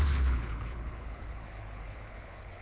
中山區大佳里, Taipei City - aircraft noise
Landing and takeoff of aircraft noise, Traffic Sound, Aircraft flying through, Binaural recordings, ( Keep the volume slightly larger opening )Zoom H4n+ Soundman OKM II